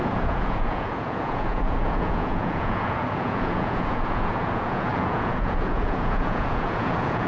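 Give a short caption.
City traffic noise with wind rumbling on the microphone.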